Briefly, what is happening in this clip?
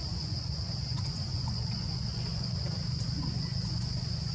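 Steady, high-pitched insect drone that holds without a break, with a low steady rumble underneath.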